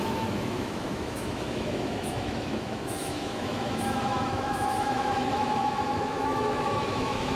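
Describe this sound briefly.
Deutsche Bahn ICE electric multiple unit pulling out and gathering speed: the drive whine rises slowly in pitch, over a steady rumble of wheels on rail.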